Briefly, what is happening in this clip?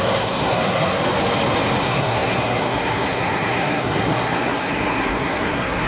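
Boeing 737's jet engines running at high power for takeoff.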